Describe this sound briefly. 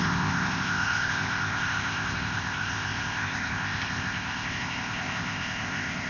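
Tractor engine running steadily under load while pulling a four-row pneumatic precision planter, with a steady higher whine above the engine note.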